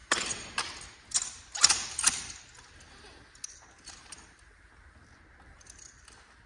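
Drill rifles being worked through the manual of arms: a quick series of sharp slaps and clacks as hands strike the rifles, about six in the first two and a half seconds, then a few fainter ones, echoing in a gymnasium.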